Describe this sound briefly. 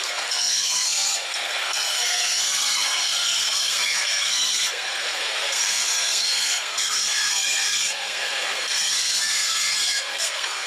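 Angle grinder with an abrasive cut-off disc cutting into leaf-spring steel. It gives a steady grinding hiss that breaks off briefly and resumes several times as the disc is eased out of and back into the cut.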